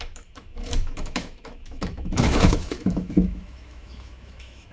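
A glass-paned door being unlatched and opened: a quick run of clicks and knocks from the handle and latch, then a louder rushing swish a little over two seconds in as the door swings open. A steady low rumble of outside air follows.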